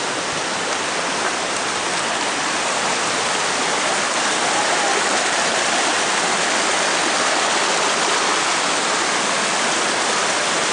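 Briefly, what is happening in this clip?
Mountain creek water rushing over rocks.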